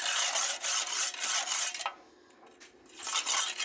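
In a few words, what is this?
flue brush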